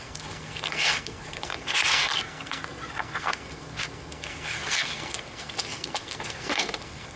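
Paper rustling and crinkling in several short bursts as sheets of paper and a paperback book are pressed, folded and handled.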